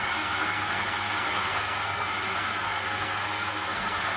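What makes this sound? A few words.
lathe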